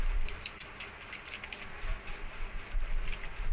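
Typing on a computer keyboard: a run of light, irregular key clicks starting about half a second in.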